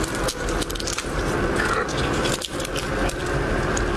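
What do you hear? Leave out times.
Close, wet crackling and squelching as raw soy-marinated red shrimp are peeled and torn apart with gloved hands, mixed with chewing. A steady hum sits underneath.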